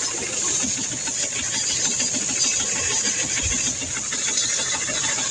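High-pressure water jet from a pressure washer hissing steadily as it sprays into a bare engine cylinder block, flushing out metal filings.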